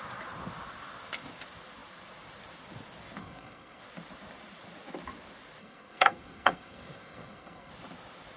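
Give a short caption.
Short, sharp metal clinks and knocks of a wrench and loosened fittings in a car's engine bay.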